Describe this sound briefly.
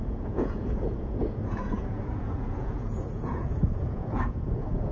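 SM31 diesel shunting locomotive running light past on rails, its diesel engine rumbling.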